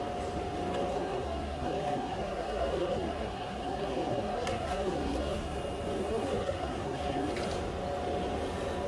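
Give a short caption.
Steady drone of shop machinery, the hum of a large hydraulic press brake among it, broken by several sharp metallic clanks and clicks as sheet metal is handled at the machine.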